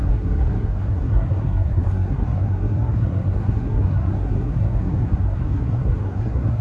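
Steady road and engine noise inside a moving car's cabin: an even low rumble that does not change.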